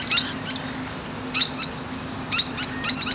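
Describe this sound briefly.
Musk lorikeets chattering.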